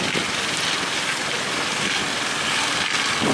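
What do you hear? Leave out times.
Wind buffeting the microphone over the steady hiss of breaking surf.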